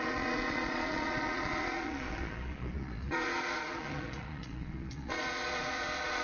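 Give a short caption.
Diesel freight locomotives rumbling closer.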